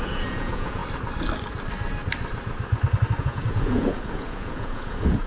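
Strong storm wind buffeting the microphone on a moving motorcycle, over the rumble of its engine.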